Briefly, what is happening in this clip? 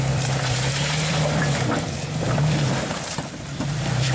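A lifted Toyota Tacoma crawls over rocks, its engine rising and falling in pitch with repeated short bursts of throttle. Rocks crunch and scrape under the tyres.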